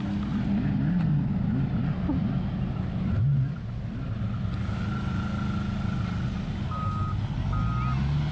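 Wheel loader's diesel engine running and revving as it moves across the sand. About three-quarters of the way through, its reversing alarm starts beeping steadily, a little more than one beep a second, as it backs its launching basket into the water.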